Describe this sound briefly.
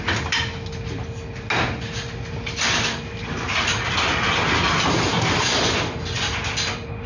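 Metal clanks and rattling from a wire-mesh cage door and its latch being worked open.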